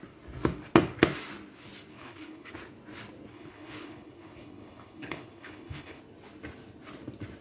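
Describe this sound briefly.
Chin chin dough being kneaded by hand in a bowl: repeated soft pressing and rubbing sounds.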